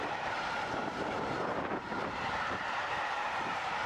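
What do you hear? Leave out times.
A Class 66 diesel-hauled freight train passing close by, hauling a long rake of covered wagons. Wheels clatter over the rails under a steady high ringing tone.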